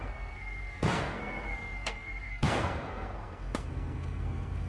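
Simulated battlefield blasts in a military training exercise: two heavy explosions about one and two and a half seconds in, each fading off, and sharp single shots about two seconds and nearly four seconds in, over a thin steady high tone. A Humvee engine then runs steadily.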